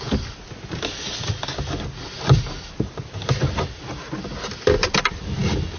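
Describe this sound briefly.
Plastic instrument cluster housing being worked out of the dashboard by hand: irregular clicks and knocks with short bouts of scraping and rubbing as it catches on the surrounding trim.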